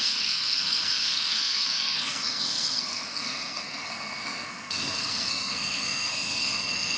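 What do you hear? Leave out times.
Eurocopter EC135 helicopter on the ground with its turbines and rotor running before takeoff: a steady high turbine whine over the rotor noise.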